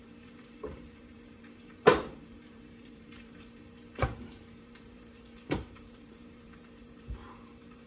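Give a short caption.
A series of sharp knocks and clatters from handling cookware.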